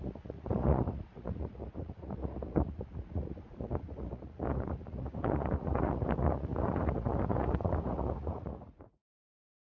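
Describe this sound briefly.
Gusty wind buffeting the microphone, rising and falling in rough, irregular blasts.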